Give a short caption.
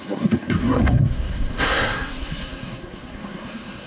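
A man coughing and gagging on a mouthful of dry, salty seasoned coating mix.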